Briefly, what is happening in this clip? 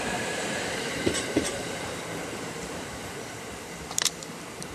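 JR East E231 series electric train pulling out and accelerating past: a whine from its drive in several tones that shift in pitch, with the wheels clicking over rail joints.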